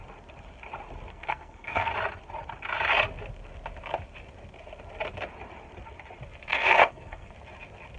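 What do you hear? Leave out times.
Hands handling small plastic belt parts and hardware on a tabletop: scattered scrapes and rustles.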